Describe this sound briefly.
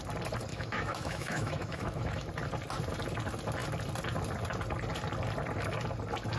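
Chicken soup boiling in a pan.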